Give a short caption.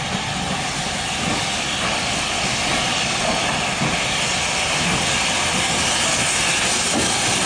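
LMS Stanier 8F two-cylinder 2-8-0 steam locomotive hissing steam.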